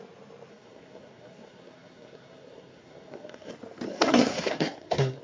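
Handling noise from the recording phone being picked up and moved: a burst of rustling about four seconds in and a short knock just after five seconds, over a faint steady hum.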